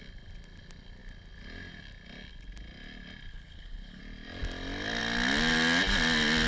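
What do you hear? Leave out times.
Kawasaki KX250F dirt bike's single-cylinder four-stroke engine, heard from the rider's helmet.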